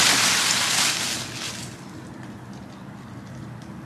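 Plastic bag rustling and crinkling as gloved hands rummage inside it, dying away about halfway through.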